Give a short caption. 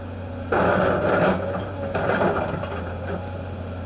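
Volvo tracked excavator's diesel engine running steadily, with a thin higher tone over its drone, while it works trees and stumps with its bucket and thumb. Sudden knocks and cracks break in.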